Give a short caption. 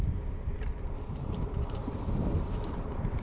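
Wind buffeting the microphone of a backpack-strap-mounted GoPro Hero 5 Session while riding a bicycle, a steady low rumble mixed with tyre and road noise.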